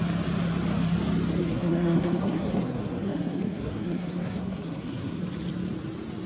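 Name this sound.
engine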